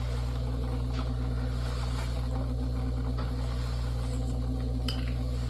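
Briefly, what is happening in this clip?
Electric pottery wheel motor humming steadily while it spins, with faint wet clicks and squishes from hands working the clay.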